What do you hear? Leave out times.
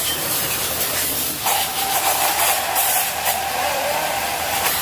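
Steady hissing spray.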